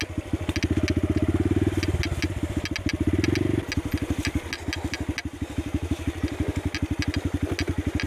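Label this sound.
motorcycle engine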